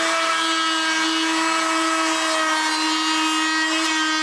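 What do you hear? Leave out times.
Small hand-held trim router with a roundover bit running at full speed and rounding over the edges of a pallet-wood handhold: a steady whine with the rasp of the bit cutting wood.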